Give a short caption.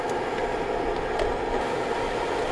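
Camping gas burner running under a griddle pan with a steady rushing noise. A few faint clicks and taps come from the cooking as meat is tipped onto the bean sprouts and spread with tongs.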